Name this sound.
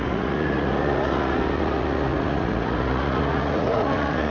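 motorcycle engine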